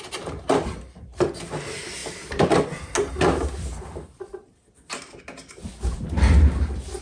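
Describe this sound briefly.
Small hard parts of a radio-controlled truck being handled and fitted by hand: a series of irregular clicks and knocks.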